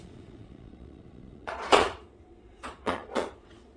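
Handling noises in a small workshop: one short, loud knock with a scrape about one and a half seconds in, then three or four lighter clicks and knocks, like a case or drawer being opened and things set down.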